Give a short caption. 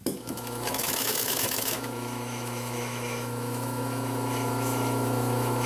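Industrial sewing machine stitching a seam through upholstery vinyl and fabric.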